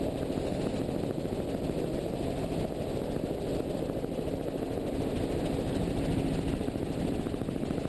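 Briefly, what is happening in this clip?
Steady, loud rotor and engine noise from the aircraft carrying the camera, with a constant hum.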